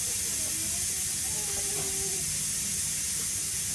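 Steady hiss throughout, with faint short pitched fragments in the background and a single short click near the end.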